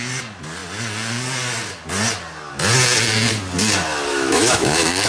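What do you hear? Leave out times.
Yamaha YZ250 dirt bike engine revving up and down as it rides the track.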